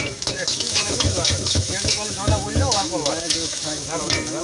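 Metal spatula scraping and knocking against a wok in quick, irregular strokes while chopped onion and chicken stir-fry in sizzling oil over a gas burner.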